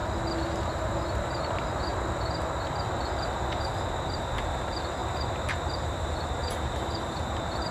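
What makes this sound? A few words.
insects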